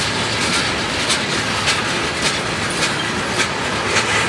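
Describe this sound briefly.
Freight train of tank cars and covered hoppers rolling past at a steady speed: a continuous rumble of steel wheels on rail with many sharp, irregular clicks as the wheels cross rail joints.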